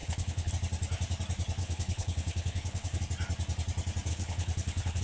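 An engine running steadily in the background, with a fast even pulse of about ten beats a second and a strong low hum.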